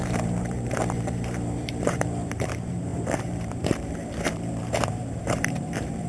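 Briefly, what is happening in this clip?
Footsteps crunching and scraping on loose rock and gravel, in many irregular steps.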